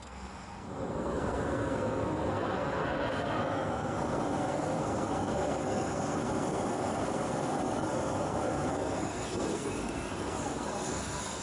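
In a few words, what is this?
gas torch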